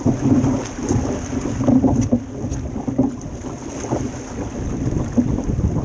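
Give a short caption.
Wind buffeting the microphone of a Club 420 sailing dinghy under way, over water rushing and splashing along the hull, with irregular thumps as the hull meets the chop.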